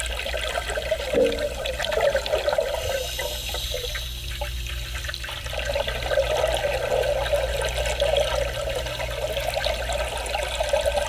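Underwater sound of scuba regulator exhaust bubbles gurgling, thinning out for a few seconds and then running on, over a steady low hum. There is one sharp click about one and a half seconds in.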